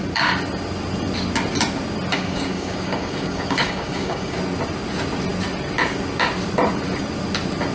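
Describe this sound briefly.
Screwdriver turning screws into the plastic housing of a dry iron: irregular light clicks and ticks of metal on plastic.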